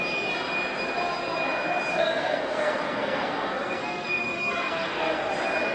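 Dense, continuous hubbub of a large crowd talking in a reverberant hall, with a thin steady high tone that comes and goes.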